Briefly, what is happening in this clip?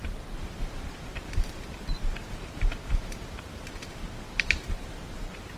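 Scattered light clicks and crackles.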